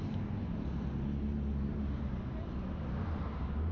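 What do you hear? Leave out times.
Street traffic.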